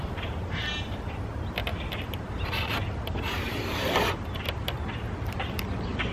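Permanent marker squeaking and scratching as it is drawn along the edge of a window trim piece onto half-inch foam board, in short uneven strokes.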